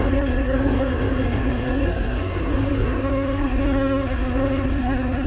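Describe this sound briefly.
Cat small wheel loader's diesel engine held at high idle while its hydraulics lift a full bucket of sand, heard from inside the cab.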